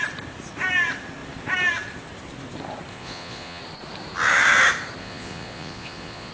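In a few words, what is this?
crow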